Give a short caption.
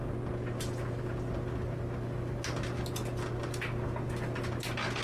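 Clothes dryer running with a steady hum, laundry tumbling in the drum and making irregular clicks and knocks.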